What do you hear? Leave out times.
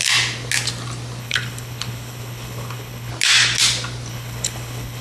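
Close-miked snow crab leg shells being cracked and snapped apart by hand and teeth.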